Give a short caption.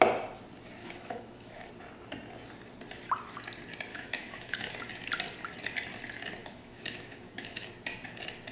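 Wooden spoon stirring a thin vinegar dressing in a bowl, clicking and scraping against the bowl's hard lining.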